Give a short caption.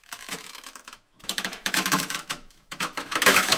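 Hammer knocking on a wooden laminating form to break it apart from a freshly fiberglassed tank flange.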